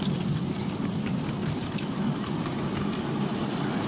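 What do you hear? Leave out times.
Miniature railway train running along its track, heard from on board: a steady rumble and clatter of small wheels on the rails.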